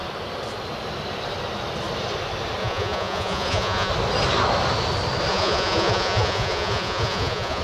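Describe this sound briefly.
Airbus A319 jet's engines on the landing rollout.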